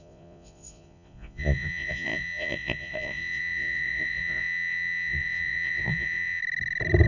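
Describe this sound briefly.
Underwater metal detector, a Nokta Makro Pulse Dive, sounding a steady high alarm-like tone that switches on and off several times as the coil passes over a metal target.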